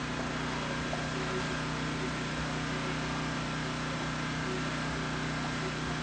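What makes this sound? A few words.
motor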